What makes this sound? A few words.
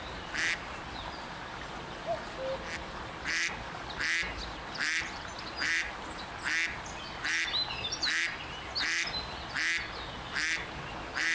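duck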